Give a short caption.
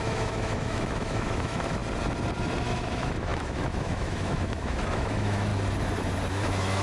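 Suzuki GSX-R1000R's inline-four engine running at speed under heavy wind rush on the microphone.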